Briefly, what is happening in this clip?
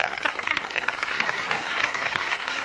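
A live band's final two chords ring out and fade.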